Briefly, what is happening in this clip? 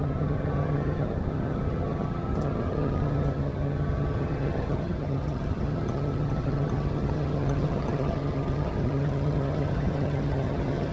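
Twin-turbo 4.0-litre V8 of a tuned Audi RS7 C8, upgraded to about 1040 hp, heard from inside the cabin at full throttle at high speed, its pitch climbing.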